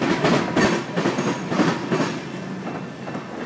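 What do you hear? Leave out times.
Freight train's covered hopper cars rolling past at close range, their wheels clacking over the rail joints and crossing in repeated bunches.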